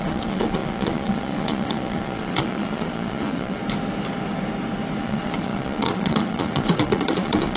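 Scattered small clicks and taps of a metal clip and a gold-plated pendant against a plastic tub of rinse water, with a quicker run of clicks about six seconds in; the sound cuts off suddenly near the end.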